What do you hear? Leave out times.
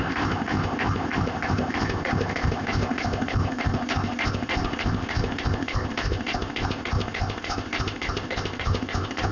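Lister JP1 (CS 9-1) single-cylinder, water-cooled stationary diesel engine running steadily, its exhaust beating in an even, regular rhythm.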